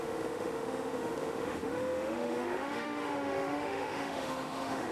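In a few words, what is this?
motorcycle engine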